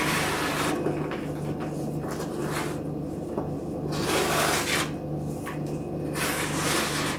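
Dry, lumpy baking soda powder crunching and hissing as a hand scoops and squeezes it. It comes in three bursts of about a second each: near the start, around the middle and near the end, with faint crumbling crackles between.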